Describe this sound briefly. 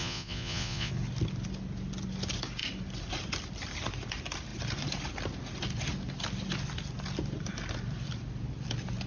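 Thin plastic packaging straps being handled and woven: faint crinkling with scattered light clicks and ticks as the strips are slid and tucked.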